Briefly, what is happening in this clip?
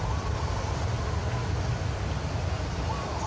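Outdoor ambience: a steady low rumble.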